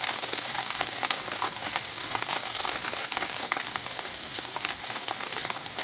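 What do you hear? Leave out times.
Rain falling on an open umbrella's fabric canopy, a dense steady patter of small drop hits.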